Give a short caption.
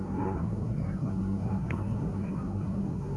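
Sliced onions and garlic frying in oil in a wok, stirred with a wooden spatula that gives a few faint light taps, over a steady low hum.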